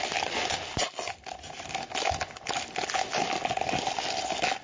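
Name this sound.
card pack wrapper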